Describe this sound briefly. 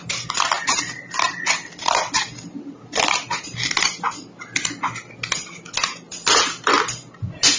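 Scissors cutting through the cardboard backing of a pen drive's retail pack.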